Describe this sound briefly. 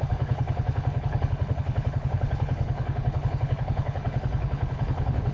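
ATV (quad) engine running steadily.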